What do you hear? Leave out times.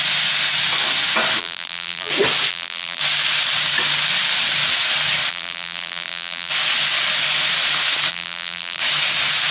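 Cow tongue pieces, garlic and shallots sizzling steadily as they stir-fry in a metal wok, with a few sharp clinks of the metal spatula against the pan.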